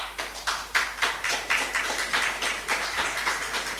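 Audience clapping in dense, irregular claps that start suddenly and slowly fade away.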